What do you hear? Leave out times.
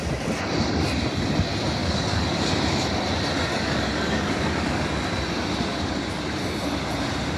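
Freight cars (tank cars, covered hoppers and gondolas) rolling past close by: a steady loud rumble and clatter of steel wheels on the rails.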